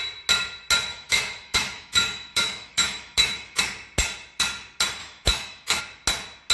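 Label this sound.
hammer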